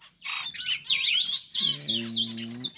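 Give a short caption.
Many small aviary birds, Java sparrows among them, chirping and calling over one another in quick high notes.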